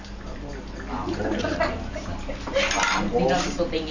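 People talking, with the clink and scrape of a metal ladle against a cooking pot as sauce is spooned over a plate of rice.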